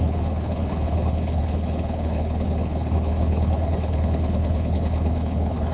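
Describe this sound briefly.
Small wooden boat's engine idling, a steady low hum.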